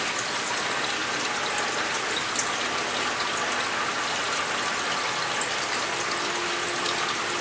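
Aquarium filter running: a steady trickle and splash of water into the tank.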